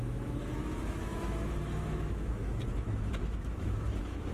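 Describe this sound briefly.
1972 Dodge D100 pickup's engine and exhaust heard from inside the cab while driving, the engine note climbing in pitch again and again as the truck accelerates through the gears.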